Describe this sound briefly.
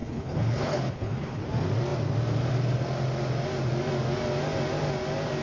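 Super Late Model dirt car's V8 racing engine heard from inside the car at race speed.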